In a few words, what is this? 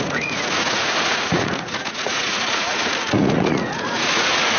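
fireworks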